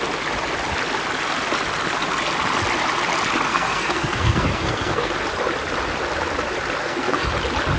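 Shallow river water running over rocks, a steady hiss, with a couple of brief low buffets of wind on the microphone.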